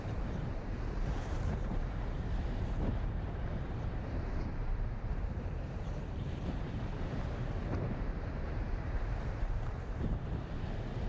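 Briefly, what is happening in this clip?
Wind rushing over an action camera's microphone while skiing downhill at speed, mixed with the steady hiss of skis running over groomed snow and a few faint knocks.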